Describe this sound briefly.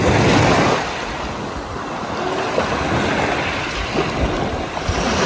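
Small waves washing up a sandy beach.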